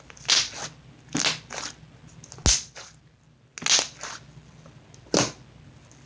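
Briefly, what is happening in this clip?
Butter slime being pressed and poked by hand.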